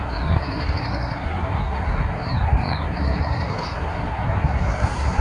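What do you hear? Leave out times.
Low rumble of wind on the microphone, with a small songbird singing in the distance.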